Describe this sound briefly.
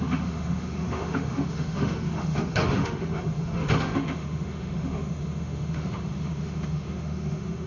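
Tata Hitachi excavator's diesel engine running steadily under load while its bucket digs and shoves rock and soil.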